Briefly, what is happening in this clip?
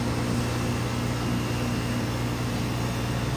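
Window-type air conditioner running with its newly replaced compressor, a steady even hum, while the system is being charged with Freon.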